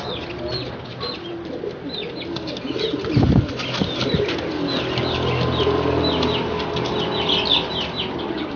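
Fancy fantail pigeons cooing in a wire cage, with a loud flutter of wings about three and a half seconds in. Small cage birds chirp all through.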